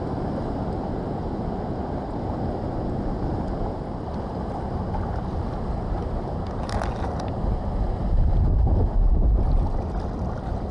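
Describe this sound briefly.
A fast, high river current rushes steadily.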